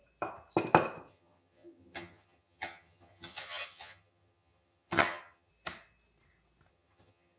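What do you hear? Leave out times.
Wooden rolling pin rolling out dough on a countertop: irregular knocks and short thuds as the pin is pushed, lifted and set down.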